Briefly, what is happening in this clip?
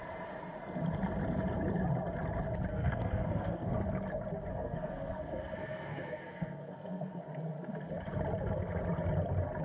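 Scuba regulator breathing underwater.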